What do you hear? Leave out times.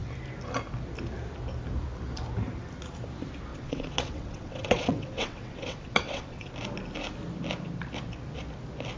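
A metal fork clinking and scraping on a ceramic plate while a person bites and chews food.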